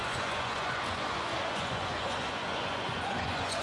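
A basketball being dribbled on a hardwood court over a steady haze of arena crowd noise.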